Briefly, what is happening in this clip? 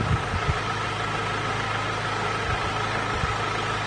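Vehicle engine idling with a constant low hum, broken a few times by short low bumps.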